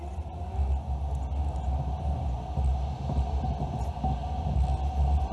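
A car's road and engine rumble heard from inside the cabin while driving: a steady, deep, muffled drone.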